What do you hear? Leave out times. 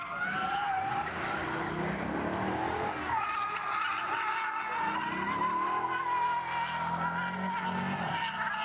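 Dodge Challenger's tyres squealing continuously as it slides sideways through the turns, with the engine running hard underneath. The squeal wavers in pitch as the slide tightens and eases.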